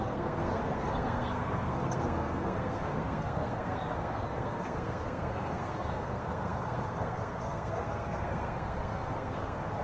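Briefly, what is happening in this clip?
Distant UH-1 Huey helicopters flying by, their two-bladed main rotors beating in a steady rhythmic thump that fades slightly as they move away.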